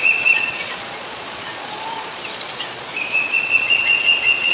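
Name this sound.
osprey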